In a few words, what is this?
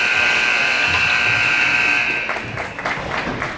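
arena horn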